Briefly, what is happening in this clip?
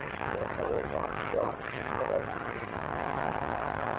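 A large crowd cheering and clapping in a steady wash of noise.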